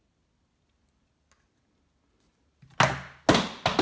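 A handheld torch dropped on the floor: two loud clattering impacts about half a second apart, about three seconds in.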